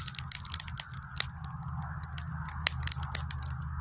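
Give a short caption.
Burning logs in a wood fire crackling and popping: frequent sharp snaps at irregular intervals over a low steady rumble.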